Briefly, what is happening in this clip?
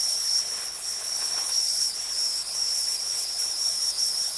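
Steam gun of a dry-cleaner's spotting table jetting steam onto stained fabric.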